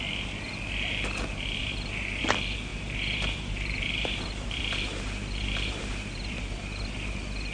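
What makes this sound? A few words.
night chorus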